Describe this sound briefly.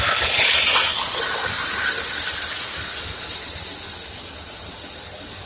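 O-gauge model train, a Class 35 Hymek diesel locomotive pulling a car and a caboose, rolling past on tubular 027 track.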